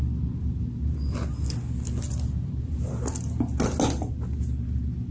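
Gold-tone metal snap-hook clasps on a Louis Vuitton Pochette Métis shoulder strap clinking as the strap is handled and set down, with two sharp clicks about three and a half seconds in, over a steady low hum.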